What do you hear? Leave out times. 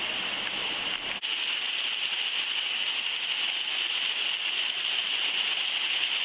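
Steady rush of water from a rocky stream cascading down toward a waterfall.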